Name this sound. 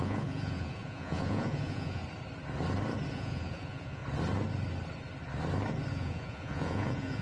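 truck engine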